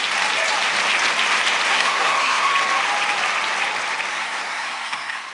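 Audience applauding: the clapping swells up at once, holds steady, and tapers off near the end.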